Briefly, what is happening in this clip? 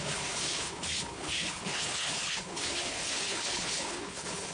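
A bare hand rubbing oil into the outer surface of a honey locust wood bowl.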